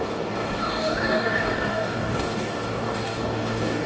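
R32 subway train pulling out of the station, its wheels on the rails with a brief high squeal about a second in, over a steady low hum.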